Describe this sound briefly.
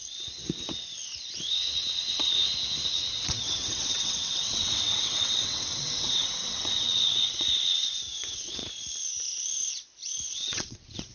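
Kyosho Blizzard RC snowcat's electric motor and drivetrain whining at a high pitch, the whine dipping and picking up again several times as the throttle changes. Low thumps and rustles run underneath.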